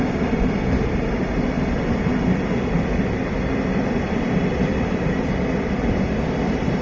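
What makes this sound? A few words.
freight train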